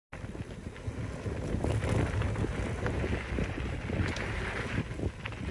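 Mountain bike rolling fast down a dirt trail, heard from a camera on the bike: wind buffets the microphone in a steady low rumble, with tyre noise and many small rattles and knocks from the bike over the rough ground. It starts suddenly just after the beginning.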